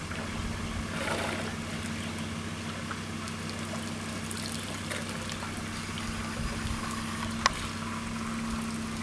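A steady low mechanical hum, like an idling engine, under faint splashing and trickling of water as elephants drink with their trunks, with a single sharp click about seven and a half seconds in.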